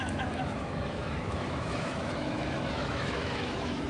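Propeller aircraft making a low flyover, its engine note rising and then falling in pitch as it passes overhead about three seconds in, over a low steady rumble.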